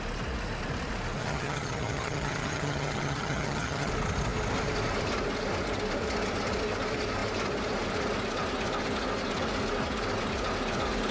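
Model diesel locomotives running on the layout: a steady electric motor whine with the rattle of the wheels on the track.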